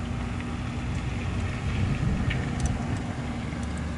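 Steady low background noise with a few faint clicks of a wrench tightening the centre bolt of an A/C compressor clutch plate, about two and a half to three and a half seconds in.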